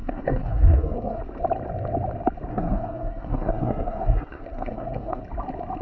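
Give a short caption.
Underwater sound picked up by a snorkeler's GoPro: muffled water movement and gurgling, with scattered faint clicks over a steady hum.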